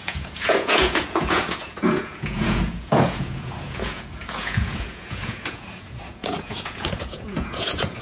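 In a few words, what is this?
cat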